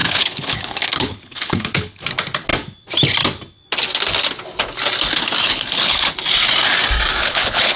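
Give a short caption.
Hand staple gun snapping staples into wood framing at irregular intervals, with the crinkling rustle of Tyvek house wrap being handled and pressed flat between shots.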